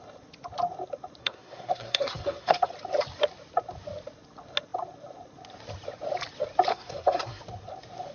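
Water lapping against the hull of a small outrigger boat, with many irregular light knocks and clicks from a spinning reel and rod being worked to jig a metal lure.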